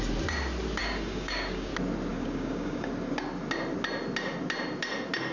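Blacksmith's hand hammer striking a red-hot railroad spike on a steel anvil, bending the spike head over the horn. The blows are sharp and ringing, a few spaced strikes at first, then a steady run of about three a second.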